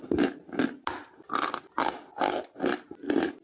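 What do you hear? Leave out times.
Close-up chewing of white chalk.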